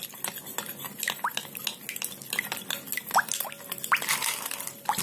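A metal spoon stirring ice cubes through melted ghee in a glass bowl, with irregular clinks and knocks of ice and spoon against the glass several times a second. The ghee is being stirred over ice to cool it and set it into butter.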